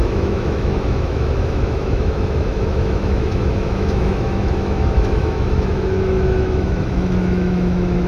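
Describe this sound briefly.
Seibu 2000 series electric train running, heard from inside the car: a steady low rumble of wheels on track, with motor and gear tones that slowly fall in pitch as the train slows.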